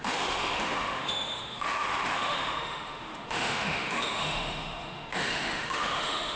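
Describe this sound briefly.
Badminton rackets striking a shuttlecock back and forth in a rally.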